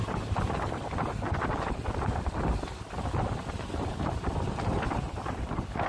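Wind buffeting the microphone from a moving open safari canter, with the vehicle's engine and road noise rumbling underneath.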